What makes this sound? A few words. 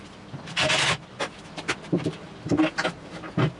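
drill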